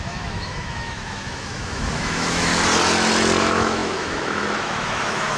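A motor vehicle passes close by: its engine hum and road noise rise to a peak about two and a half seconds in, then fade.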